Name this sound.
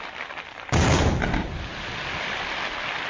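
fireworks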